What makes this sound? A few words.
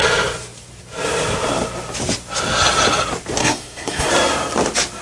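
breathing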